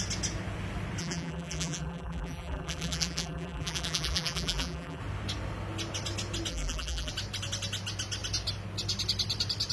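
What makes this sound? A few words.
sparrow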